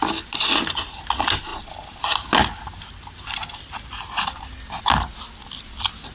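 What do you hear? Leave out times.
Insulating tape being wrapped by hand around a soldered wire joint at a charger's cable junction: irregular crinkly crackles and handling noises.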